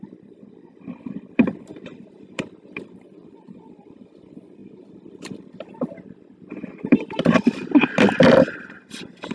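Paper and craft tools handled on a wooden tabletop: a couple of sharp taps about two seconds in, then a few seconds of paper rustling and scraping near the end as sheets are lifted and moved for cutting.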